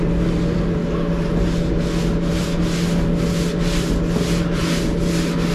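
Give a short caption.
Sticky tack cloth wiped over a primed car door panel, a long run of short rubbing strokes, over a steady low hum.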